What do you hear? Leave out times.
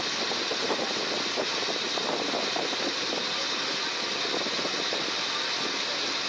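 A ferry boat's engine running steadily while under way, heard on board as a constant loud drone with a steady hiss over it.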